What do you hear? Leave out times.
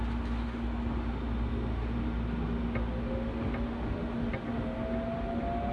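Senboku Rapid Railway 7000 series electric train heard from inside as it pulls out of the station and accelerates: a steady low hum.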